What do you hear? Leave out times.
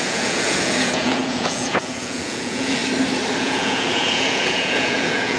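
EN57 electric multiple unit running on the track.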